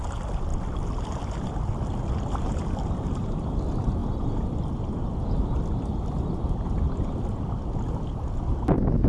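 Water rushing and lapping along the hull of a pedal-driven sit-on-top kayak under way, over a steady, heavy low rumble of wind on the microphone.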